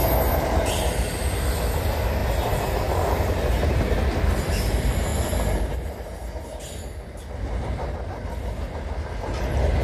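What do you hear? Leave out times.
Freight train's container wagons rolling past: a steady rumble of steel wheels on rail with scattered clicks and brief high-pitched wheel squeals.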